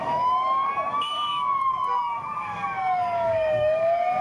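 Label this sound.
police siren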